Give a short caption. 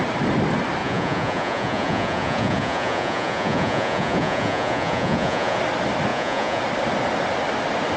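Pacific Ocean surf washing steadily on a beach.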